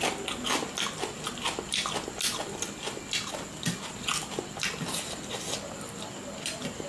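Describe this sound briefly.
Close-up eating sounds.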